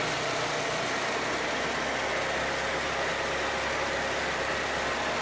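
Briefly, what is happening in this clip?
1925 Ford Model T's four-cylinder side-valve engine running at idle.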